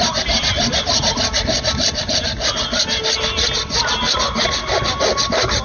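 Hand saw cutting through a thin wooden drawer board in quick, regular strokes.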